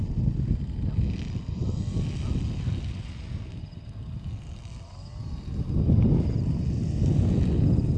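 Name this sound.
wind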